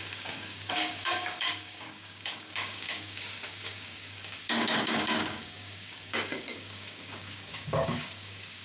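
Beef and chopped onion sizzling as they fry in a deep pan. A metal utensil stirring them scrapes and clicks against the pan in bunches, loudest about halfway through.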